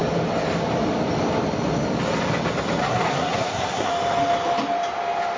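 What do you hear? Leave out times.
Narrow-gauge electric railcar with nose-suspended traction motors running.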